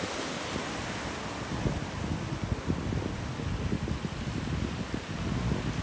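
Wind buffeting the microphone outdoors, an uneven low rumble with no distinct events.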